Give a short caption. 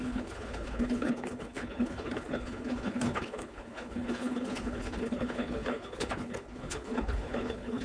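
Sheet-metal workshop noise: a machine motor hums steadily under scattered metallic clicks and knocks from steel sheet being handled and worked.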